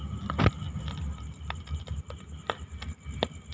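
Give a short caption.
Small wood fire crackling in scattered sharp clicks, over a steady high trill of night insects.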